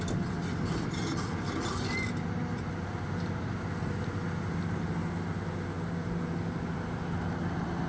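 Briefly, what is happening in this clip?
Hitachi 350 Series 7 tracked excavator's diesel engine running steadily under hydraulic load as the machine lifts its boom and swings a bucket of gravel.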